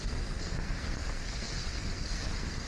underwater springhead, Utena, Lithuania
underwater springhead in the meadow. dipped my aquarian hydro in it. a lot of sand bruising sounds...
24 March, 16:50